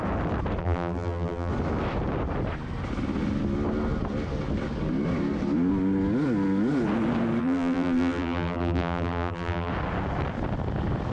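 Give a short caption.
Fuel-injected two-stroke engine of a Husqvarna TE250i enduro bike being ridden.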